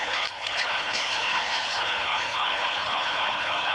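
HO-scale model train running on the layout: a steady electric motor hum under a continuous rattling noise, with scattered sharp clicks.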